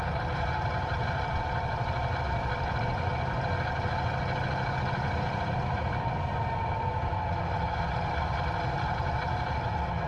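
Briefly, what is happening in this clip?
Diamond T 980 truck's Hercules six-cylinder diesel engine running under way.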